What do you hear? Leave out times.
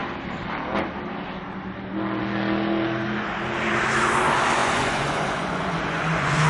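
Several GT race cars passing one after another through a bend, engines loud, their pitch dropping on the way in and climbing again as they accelerate away.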